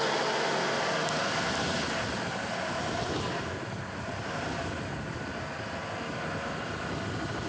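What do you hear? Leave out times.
Mercedes W140 300SD's turbo-diesel straight-six heard at its twin tailpipes.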